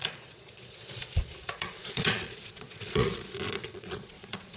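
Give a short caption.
Spring-loaded plastic pop-up toys being pressed down and let go.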